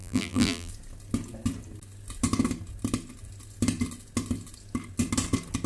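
Corn kernels popping in hot oil in a kadai under a glass lid: irregular sharp pops, several a second, the popping in full swing.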